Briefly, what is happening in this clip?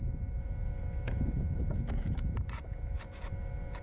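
Low rumble of wind on the microphone over the steady whine of a bass boat's electric trolling motor, with a few light clicks.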